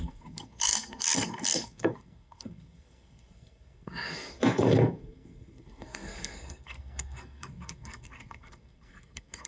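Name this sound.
hand tools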